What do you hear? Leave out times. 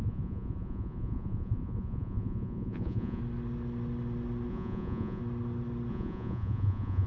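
Supercharged Audi S4's 3.0 V6 with AWE exhaust and test pipes, cruising and heard from inside the cabin: a steady low engine and exhaust drone with road noise.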